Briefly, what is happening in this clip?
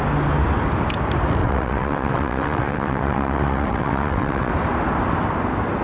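Steady rushing background noise at an even level.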